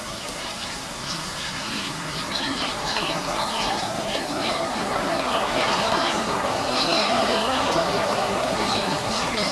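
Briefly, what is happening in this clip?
Wild birds calling.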